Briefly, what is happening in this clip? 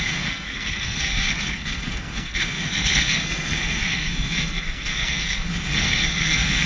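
Skis sliding and scraping over packed, groomed snow at speed, with wind rushing across the microphone.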